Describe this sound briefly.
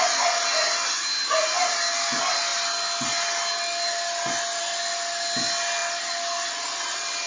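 A corded handheld power tool's electric motor running steadily while it is worked along the cabinet's edge.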